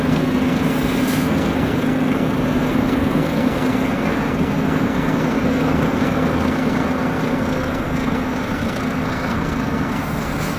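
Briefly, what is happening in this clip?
Heavy-haul transporter's diesel engine running steadily with a low hum.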